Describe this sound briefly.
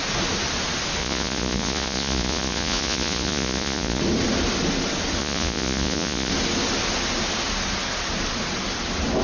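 Thunderstorm: steady rain with rolling thunder.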